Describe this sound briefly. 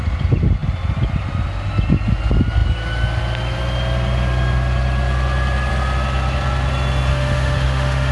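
Diesel engines of a ballast regulator and a track tamper at work on the rail line.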